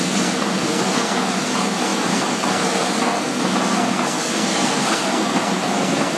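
Industrial plastic shredding machinery running: a steady, loud drone and hiss of motors, blower and cutting rotors, with no distinct knocks.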